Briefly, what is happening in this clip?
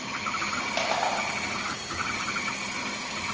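Faro F1 four-axis CNC engraving machine texturing a pen barrel.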